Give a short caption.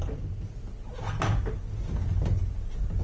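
Cordless drill-driver running in short runs as it backs screws out of a plastic radio casing, with clicks and knocks of handling in between.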